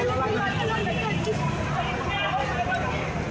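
Several people's voices talking over one another, with a steady low rumble underneath.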